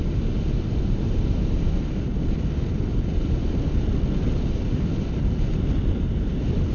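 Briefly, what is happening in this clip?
Steady low rumble of wind noise on an action camera's microphone, from the airflow of a paraglider in flight.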